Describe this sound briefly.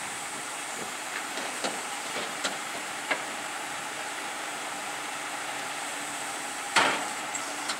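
Metal loading ramps of a flatbed lorry clanging as they are handled.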